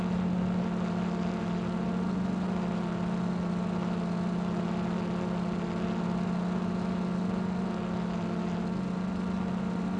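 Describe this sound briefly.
Hubsan X4 Pro H109s quadcopter's motors and propellers buzzing in flight, a loud steady hum picked up by the drone's own onboard camera.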